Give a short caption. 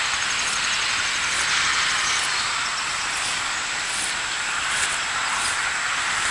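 Early-morning rural outdoor ambience.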